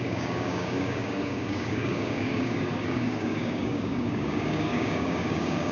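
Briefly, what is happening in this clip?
Several racing motorcycle engines running and revving together in a continuous, loud, wavering din.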